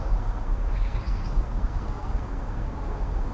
Terril du Martinet, Charleroi, België - Terril du Martinet
Birdsong and dog barking on the Terril du Martinet in Monceau-sur-Sambre, Charleroi
Charleroi, Belgium, 26 January